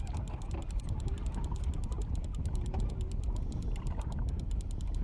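Conventional level-wind fishing reel being cranked to wind in a hooked fish, its gears and ratchet making a rapid, even clicking. Under it runs a steady low rumble of wind and water on the microphone.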